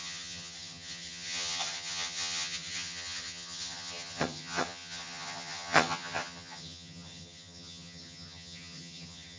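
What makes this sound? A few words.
running water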